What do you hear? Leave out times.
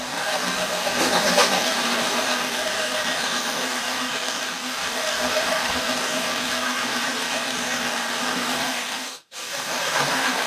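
DeWalt DCD999 cordless drill running an 83 mm hole saw through thick wood, its motor working hard under load. The motor struggles a bit.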